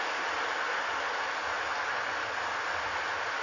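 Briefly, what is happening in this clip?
Large audience applauding, a steady dense clapping.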